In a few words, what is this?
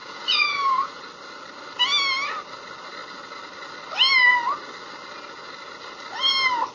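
kitten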